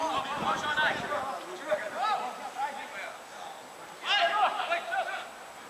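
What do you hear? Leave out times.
Players' voices shouting and calling out across an outdoor football pitch, quieter than the nearby commentary.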